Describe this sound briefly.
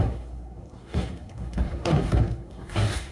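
A spatula stirring thick, bubbling tomato sauce in a nonstick frying pan, knocking against the pan irregularly, about half a dozen times.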